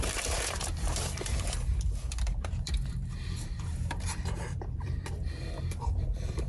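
Paper fast-food wrapper crinkling and rustling in the hands, loudest in about the first second, then small scattered crackles as he eats.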